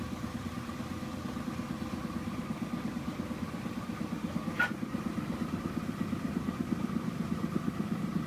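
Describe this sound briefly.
1966 Philco washing machine starting up and running steadily, its motor humming under the churn of water swirling in the tub.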